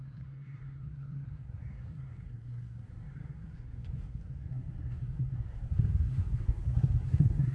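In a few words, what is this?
vehicle engine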